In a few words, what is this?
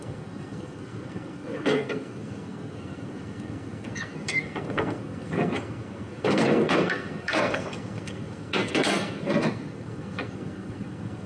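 metal clanks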